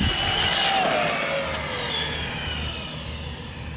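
Team Corally Kronos XP 1/8 monster truck's 6S brushless motor whining at full throttle as the truck passes close by at close to 60 mph. The whine climbs and grows loudest about a second in, then drops in pitch and fades as the truck runs away.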